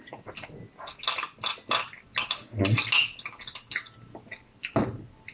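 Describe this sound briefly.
A person eating from a small bowl with chopsticks: sips from the bowl, chopsticks clicking against it, and chewing, in short irregular bursts with a few louder clinks and slurps.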